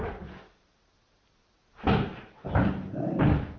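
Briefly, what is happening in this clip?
Pit bull puppy barking at its reflection in a mirror: about ten short barks in clusters.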